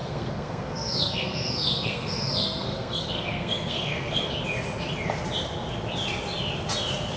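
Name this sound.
bird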